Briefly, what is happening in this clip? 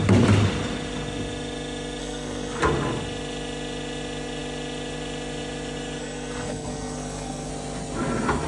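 ENSHU E130 vertical machining center powered up, giving a steady hum of several held tones. Scattered clunks and clicks sound over it.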